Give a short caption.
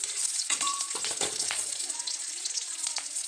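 Sliced onions sizzling in hot mustard oil in a kadai, with a steel spatula clicking and scraping against the pan now and then as they are stirred.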